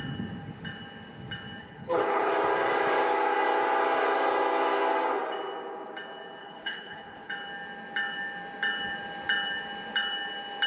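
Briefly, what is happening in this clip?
Diesel locomotive horn sounding the grade-crossing pattern: two long blasts, a short one and a final long one.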